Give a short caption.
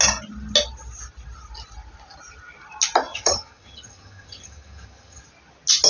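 Tableware clinking during a meal: a handful of short sharp clinks of cutlery against dishes, scattered.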